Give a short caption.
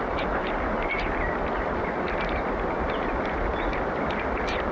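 Steady rain falling on the river and the bankside leaves, an even hiss with scattered ticks of single drops landing close by.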